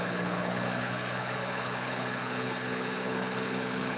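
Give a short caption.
Small electric drive motor spinning a car alternator on a bench rig, running at a steady speed with an even hum and whine. The alternator's excite wire is disconnected, so it is not charging the battery.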